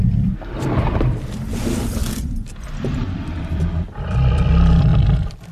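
Deep, low rumbling in four surges, the last and loudest near the end.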